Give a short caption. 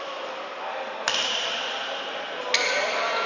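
Sound of a youth basketball game in a large hall: players and spectators calling out, and a basketball bouncing on the court.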